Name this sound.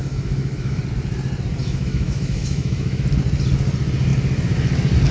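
engine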